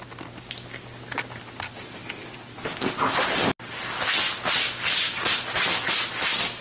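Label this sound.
clothing rustle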